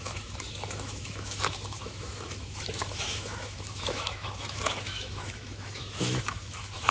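A puppy chewing and crunching on a chunk of raw goat neck, with many irregular wet clicks and bone crunches over a steady low hum. A short low growl comes near the end.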